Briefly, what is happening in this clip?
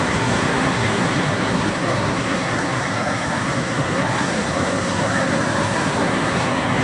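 Volvo FH16 550 truck's 16-litre straight-six diesel idling steadily.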